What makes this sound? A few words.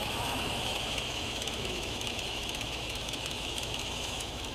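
model train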